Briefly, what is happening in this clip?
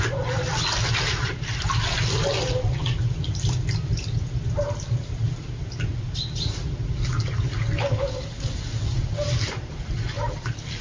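Water splashing and dripping in irregular bursts, with a steady low hum underneath.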